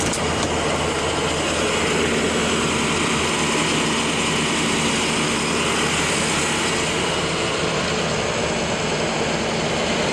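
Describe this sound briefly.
Truck engine idling steadily and loudly close by. A fainter tone slowly rises and falls a few times over it.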